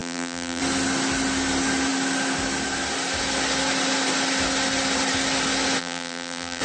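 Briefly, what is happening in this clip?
KitchenAid K400 blender's 1200-watt motor blending dried chilies and a little water into hot sauce.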